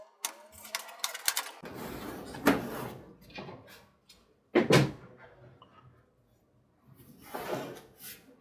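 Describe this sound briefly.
Plastic clips of a Lenovo ThinkPad T470's bottom cover snapping loose as it is pried around its edge with a plastic guitar pick: a quick run of sharp clicks and snaps.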